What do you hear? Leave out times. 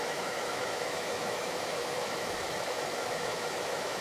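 Handheld hair dryer running steadily, blowing air into an open plastic toolbox of wet tools: a rush of air with a steady motor whine. A few faint clicks come through now and then.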